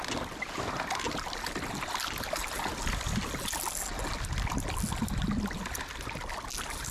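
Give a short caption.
Wind rumbling and gusting on the microphone over the sound of a small boat moving on the water.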